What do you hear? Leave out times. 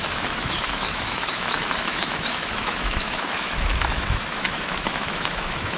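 Steady rain falling, an even hiss.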